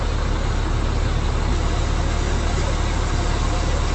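An engine running steadily with a low, even hum under a constant rush of noise.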